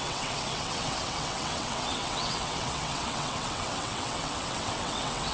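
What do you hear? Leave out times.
Steady background hiss.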